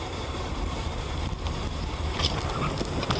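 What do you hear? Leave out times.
Car driving with steady engine and road noise that grows louder.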